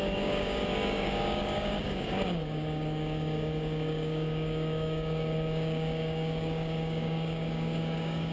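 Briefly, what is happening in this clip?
Porsche 924 race car's four-cylinder engine heard from inside the cabin under hard acceleration.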